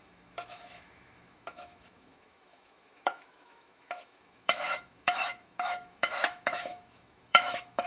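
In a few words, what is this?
frying pan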